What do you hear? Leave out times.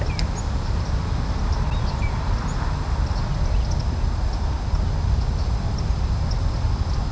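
Wind buffeting the microphone in a steady low rumble, with faint short bird chirps scattered through it.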